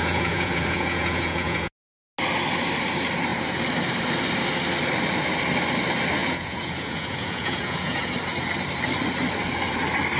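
Kubota DC-105X combine harvester's diesel engine running steadily as the machine cuts rice, with a brief gap in the sound about one and a half seconds in.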